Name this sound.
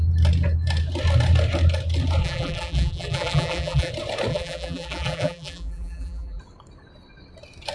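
sewing machine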